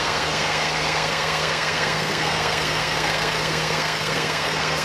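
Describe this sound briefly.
Large band sawmill running and ripping a big timber lengthwise: a steady, loud mix of blade cutting noise and machine hum.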